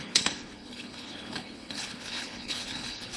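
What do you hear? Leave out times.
Wooden chopsticks clicking and tapping in a plastic basket of fried potato strips.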